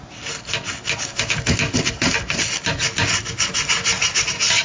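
Toothbrush bristles scrubbing the soapy metal drain flange of a food waste disposer in quick back-and-forth strokes, several a second, to loosen built-up dirt.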